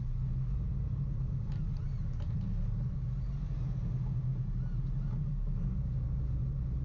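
Sport-fishing boat's inboard engines running steadily under way, a low even drone with the wash of the wake over it.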